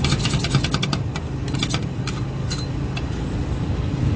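Two metal spatulas rapidly chopping and tapping on a frozen steel ice cream roll pan, about nine sharp clicks a second for the first second, then slower, scattered taps as strawberries are mashed into the cream base. A low steady hum runs underneath.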